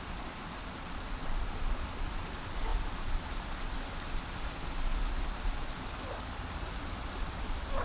the river has hardly any water in summer. You can hear a distant waterfall, flies and one (or several?) frogs. recorded with Roland R-05